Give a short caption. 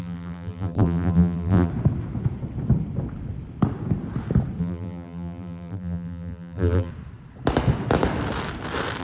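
Fireworks going off: scattered sharp bangs and pops.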